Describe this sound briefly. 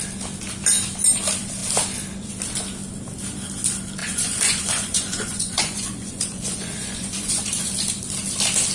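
Hands breaking and picking dried cow-dung crust off a clay pot: irregular crackles, clicks and small knocks as clods crumble and drop onto paper and the tiled floor.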